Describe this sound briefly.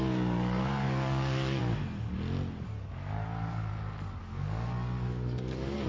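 Polaris RZR Pro XP side-by-side's 925 cc twin-cylinder engine revving hard again and again.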